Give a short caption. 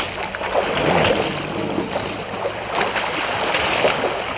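A herd of African bush elephants splashing and wading in a shallow waterhole. The water sloshes continuously, broken by frequent short, sharp splashes as the animals move and roll.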